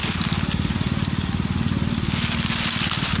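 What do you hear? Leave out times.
Dry bamboo leaf litter crackling and crunching in irregular bursts as it is stirred and pressed, with a steady low hum underneath.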